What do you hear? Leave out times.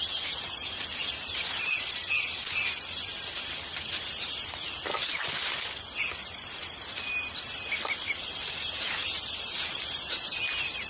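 Rainforest ambience.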